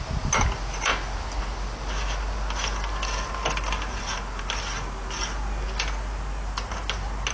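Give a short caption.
Scattered clicks and clinks of metal front-hub parts and hand tools being handled.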